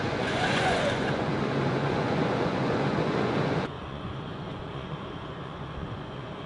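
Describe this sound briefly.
Pickup truck engine running steadily, kept on to give the winch full battery power.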